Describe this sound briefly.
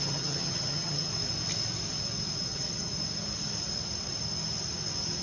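Steady background noise: a low, even rumble with two thin, steady high-pitched tones held above it.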